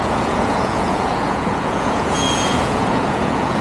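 City street traffic noise: a steady rumble of passing vehicles, with a brief faint high tone about two and a half seconds in.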